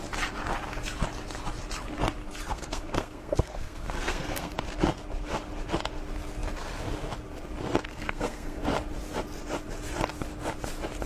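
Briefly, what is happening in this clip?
Shaved-ice blocks coated in matcha powder being bitten and chewed: a fast, irregular run of crisp crunches.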